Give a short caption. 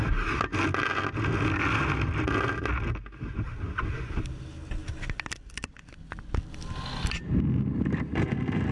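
A lobster boat running steadily, with repeated knocks and scrapes of gear handled at the rail and water sounds.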